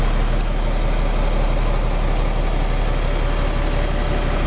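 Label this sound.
truck engine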